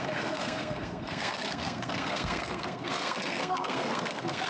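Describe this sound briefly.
Slalom skis carving and scraping on hard, icy snow in a quick run of sharp turns, with gate poles struck and knocked aside as the racer clears them.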